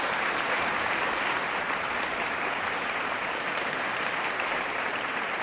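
Theatre audience applauding: many hands clapping in a steady, even mass.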